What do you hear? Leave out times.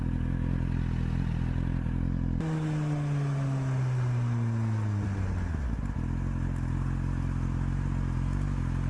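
Suzuki GSX-R1000R's inline-four engine running steadily.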